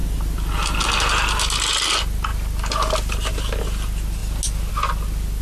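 Hand-handling of a plastic LED strip light, its reel and cable: a scraping rustle that swells for about a second and a half, then a few light clicks. A steady low hum runs underneath.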